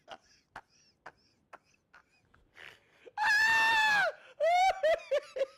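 A man laughing hysterically. Short, sharp gasps come about twice a second, then a loud, long, high-pitched shriek about three and a half seconds in. It breaks into a quick run of laughs that fall in pitch.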